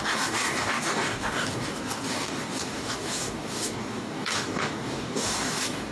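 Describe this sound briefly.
Hands rubbing and burnishing tape down onto plastic drawing film over a woodblock, with scattered clicks and taps.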